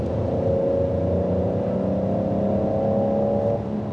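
Peugeot 5008's 1.2-litre three-cylinder petrol engine accelerating under throttle in sport mode, heard inside the cabin: a steady engine note that rises slowly in pitch and stops rising near the end. The driver takes the sound to include engine noise added through the car's speakers.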